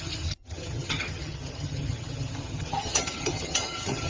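Chopped onions sizzling in hot oil in a kadai, with a brief break just after the start. From about three seconds in, a metal spoon scrapes and clicks against the pan as the onions are stirred, louder than the sizzle.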